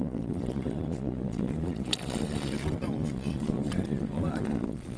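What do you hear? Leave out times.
Steady low rumble of wind on the microphone aboard a small boat.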